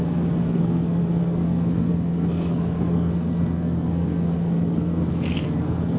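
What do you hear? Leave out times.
Cabin noise inside a Bombardier Dash 8 Q400 turboprop airliner during its descent to land: the steady drone of its Pratt & Whitney PW150A engines and propellers, with a strong low hum that holds one pitch.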